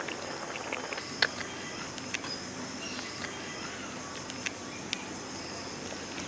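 Insects, crickets, chirping steadily in high-pitched chorus, dropping away just before the end, with a few light clicks of a steel ladle against the cooking pot.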